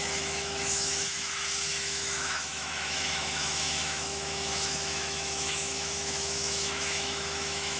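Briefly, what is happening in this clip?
Tracked vacuum paver-laying machine running steadily: its engine and vacuum pump give a constant hum under a strong rushing hiss of suction air.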